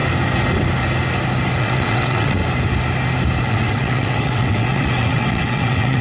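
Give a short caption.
John Deere 9560WTS combine harvester running steadily under load while harvesting grain: an even engine hum mixed with the constant noise of its threshing and straw-chopping machinery.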